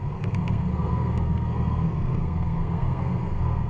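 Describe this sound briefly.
Jeep TJ's swapped-in V8 engine rumbling at low revs as the Jeep crawls over rock, swelling and easing with the throttle.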